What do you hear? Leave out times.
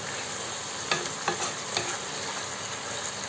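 Diced chicken sizzling steadily in a frying pan as its cooking water boils off.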